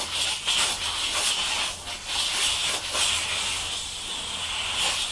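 Upholstery steamer hissing steadily as steam jets from its hand wand onto vinyl upholstery, softening the vinyl to take out wrinkles.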